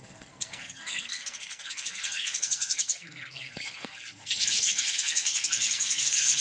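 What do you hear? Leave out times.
A colony of budgerigars chattering and chirping together in a dense, continuous high twitter.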